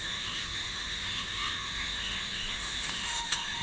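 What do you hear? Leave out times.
Steady night chorus of calling insects and frogs: a fast pulsed call repeats over a constant shrill drone. A few sharp clicks stand out now and then.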